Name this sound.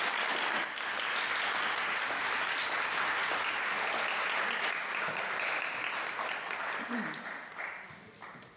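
applause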